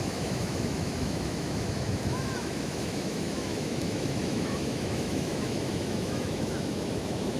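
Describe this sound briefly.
Sea surf breaking on the beach, a steady rushing noise, with wind buffeting the microphone.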